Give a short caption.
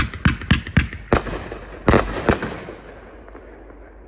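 Stinger 'Alpha' 27-shot firework cake firing.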